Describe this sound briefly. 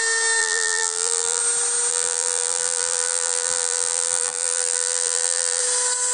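Small handheld rotary tool running with a steady high whine as its bit drills out a hard metal rivet on a die-cast toy car's base.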